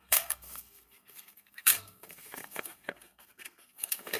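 Sharp knocks and clatter of hard parts being handled at a small generator as work on the air filter box begins. There are two single knocks, one just after the start and one about two seconds in, then a quick rattling cluster near the end.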